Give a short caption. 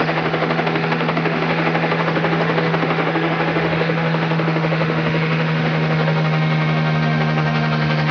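Bell 47 helicopter flying in and landing, its engine and rotor giving a steady drone.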